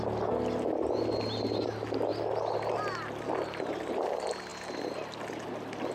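A flock of ducks calling on a pond: a dense chorus of short, croaking, clucking calls, with a few higher whistles, over a steady low hum.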